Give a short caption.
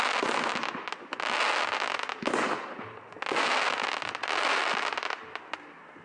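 Aerial fireworks firing in quick succession.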